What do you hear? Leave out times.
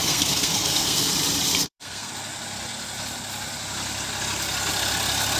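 Three-cylinder diesel tractor engines of an Eicher 551 and a Massey Ferguson 241 DI running steadily under load while dragging a land leveller.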